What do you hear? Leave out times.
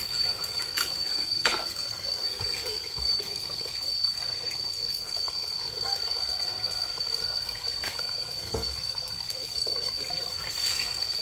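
Water running and trickling, with a steady high-pitched tone throughout and a few sharp clicks.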